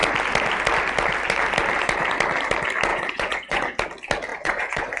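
Audience applauding, a dense clapping that thins out to scattered separate claps over the last couple of seconds.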